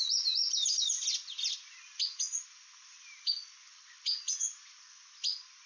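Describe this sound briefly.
Songbirds calling and singing.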